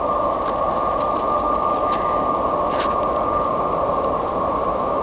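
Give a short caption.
Freight train rolling by close at hand: steady wheel-and-rail noise with a constant high whine running through it and a few light clicks.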